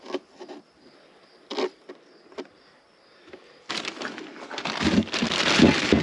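A few soft knocks and taps as parts are handled on cardboard, then from about three and a half seconds in, loud crinkling of a plastic bag being handled.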